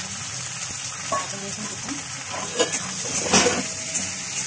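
Sliced onions and garlic frying in mustard oil in a kadai, with a steady sizzle. A metal spatula stirs and scrapes against the pan, with a cluster of sharp clinks and scrapes about two and a half to three and a half seconds in.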